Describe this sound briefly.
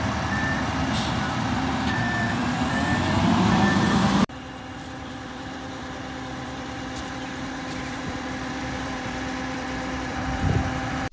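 Heavy concrete trucks running (a boom pump truck and a ready-mix mixer truck) across several short cuts, their engines steady.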